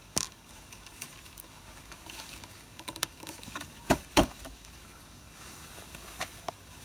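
Scattered light clicks and knocks as a rubber breather plug with O-ring seals is pushed into its hole on top of an air compressor's crankcase. Two louder knocks come in quick succession about four seconds in.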